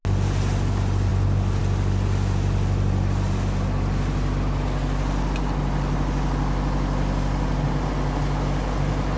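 A small fishing boat's engine running steadily at cruising speed, with wind and water rushing past the hull; it cuts in just under half a second in.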